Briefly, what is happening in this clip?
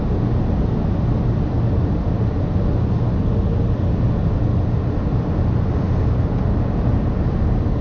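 CTrain light-rail car running, heard from inside the car as a steady low rumble.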